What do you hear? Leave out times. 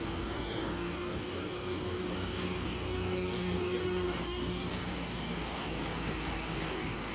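Surf breaking and washing up the beach throughout.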